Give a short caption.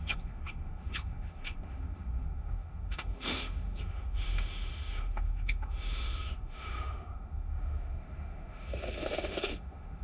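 Eating ramen from a stainless steel pot: chopsticks clicking against the pot as the noodles are stirred, and repeated short breathy bursts of slurping and blowing on the hot noodles.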